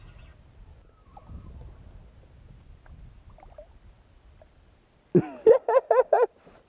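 A loud, quick run of about five rising-and-falling call notes lasting about a second, a little past the middle, over faint low wind and water noise.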